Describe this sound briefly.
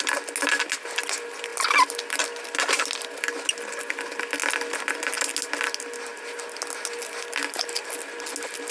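Ratcheting hand screwdriver clicking in short irregular runs as it drives a bolt into a plastic Cuban yo-yo handline spool, with small knocks from the spool being handled.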